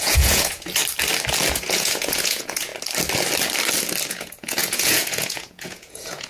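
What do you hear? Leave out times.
Plastic sweet packets crinkling as they are handled and shaken.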